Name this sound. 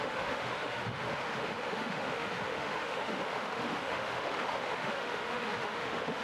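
river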